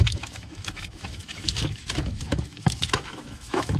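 Car wiring harness being handled under the dashboard: irregular clicks and taps of plastic connectors, with rustling of the wire bundle as it is worked loose.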